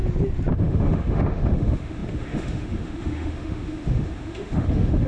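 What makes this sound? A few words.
wind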